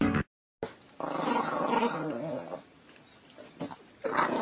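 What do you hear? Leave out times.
Chihuahua growling in two long bouts.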